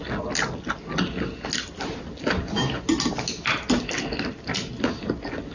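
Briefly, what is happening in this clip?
A person biting into and chewing crisp fried boiled egg close to the microphone: an irregular run of small crunches and mouth clicks.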